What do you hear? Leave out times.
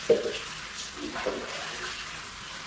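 Water running from a shower mixer tap into a plastic basin, a steady hiss. Several sharp knocks and splashes come through it as a plastic jug is dipped into the basin and handled.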